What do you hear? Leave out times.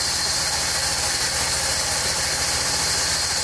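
Sawmill band saw running steadily with a constant machine hum and hiss.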